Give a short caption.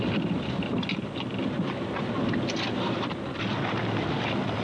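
Rumbling road and wind noise of a moving car, with scattered crackles.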